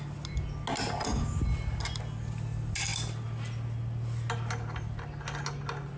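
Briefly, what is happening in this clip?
Sharp metal clinks and ticks of an adjustable wrench being set on and turned against the nuts and bolts of an old hand-operated metal shear as it is bolted back together.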